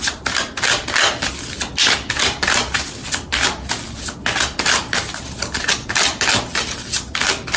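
A deck of cards being shuffled by hand: a quick, uneven run of papery clicks and slaps.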